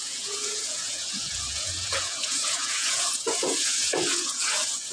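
Tomato-and-spice masala sizzling in a frying pan after a splash of water, as the spices are being fried. From about two seconds in, a wooden spatula stirs and scrapes through it in short strokes.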